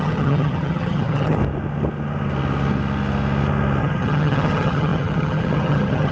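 A John Deere farm tractor's diesel engine labouring under heavy load as it drags a tractor-pull sled, giving a loud, steady drone at an even pitch. A brief knock comes a little under one and a half seconds in.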